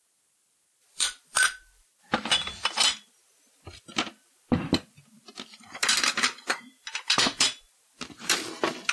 Serving coffee or tea - Bluebird 104-111
Putting cups down. Pouring into cups. At 0:40, taking a sip. At 0:48, chinking cups together to go ‘cheers’.
Original stereo Foley recorded summer 2021 in London and Essex, UK for Bluebird using paired Rode NTG-2 microphones.
Bluebird is a new, original, full-cast mystery/thriller audio drama series. A writer and his student probe the curious history of a remote English village: a burglar shot dead; an unaccountable tragedy on the train tracks; and the remnants of Cold War psychological experiments.
chinking, coffee, cups, pouring, serving, sip, tea